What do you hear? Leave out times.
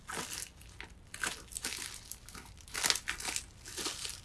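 Plastic stretch wrap and bubble wrap crinkling and tearing as scissors cut through them, in irregular short crackles and snips.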